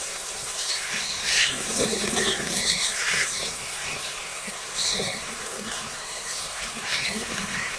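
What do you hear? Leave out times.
Duck pond ambience: white domestic ducks calling, amid frequent short chirps from small birds.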